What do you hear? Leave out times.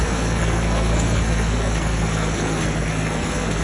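Land Rover Defender Td5's five-cylinder turbodiesel running at a steady low speed as the front wheel ploughs through deep floodwater, with a constant rush and splash of water from the bow wave and wheel spray.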